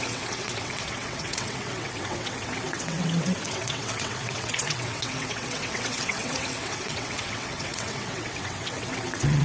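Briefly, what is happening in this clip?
Batter-coated onion pakoras deep-frying in hot oil in a pan.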